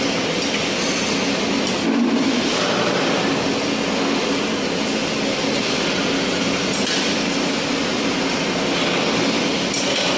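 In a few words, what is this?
background noise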